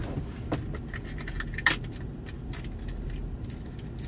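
Steady low hum of the van's engine running, heard inside the cab, with scattered small clicks and rustles of handling, one sharper click about two seconds in.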